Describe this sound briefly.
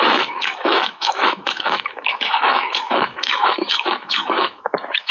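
Block ice coated in matcha powder being bitten and chewed: dense, sharp crunching and crackling of ice breaking between the teeth, with brief pauses between bites.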